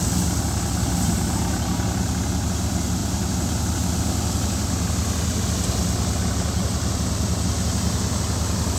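Tractor-driven wheat thresher running steadily while threshing wheat: the tractor's diesel engine holds a constant hum under load, with a steady hiss from the threshing drum and chaff blower.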